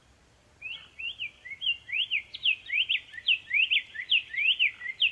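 Black-faced Tanager (Schistochlamys melanopis) singing: a quick run of short, slurred whistled notes, each sweeping up or down, beginning about half a second in and carrying on without a break.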